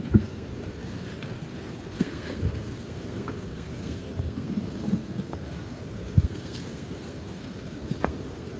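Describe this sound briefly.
Hands working a fine nylon gill net in grass as fish are picked out: scattered soft rustles and light knocks.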